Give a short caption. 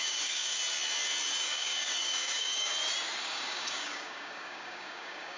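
Makita cordless track saw cutting through dense red oak.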